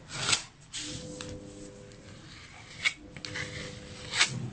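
Small metal scraper dragged across a plastic stencil on a wooden board, spreading paste through it in about four short scraping strokes. The loudest stroke comes about half a second in, and another near the end.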